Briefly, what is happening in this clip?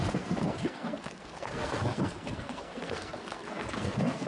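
Kayak paddle strokes dipping and splashing in calm river water, with drips and water lapping at the hull.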